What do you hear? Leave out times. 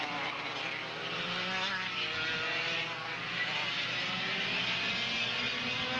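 Several air-cooled two-stroke kart engines running hard, their overlapping high whines rising and falling as the karts accelerate out of corners and pass by. A steady low hum lies underneath.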